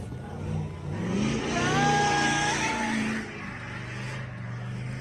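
An off-road truck's engine revving up with a rising pitch, then running on at a steady low pitch under load. About one and a half seconds in, a long shout and cheering from the crowd come over it.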